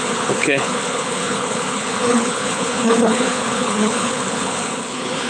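A large mass of honey bees buzzing steadily, a colony shaken out onto the ground and marching into a hive box. A short knock about three seconds in.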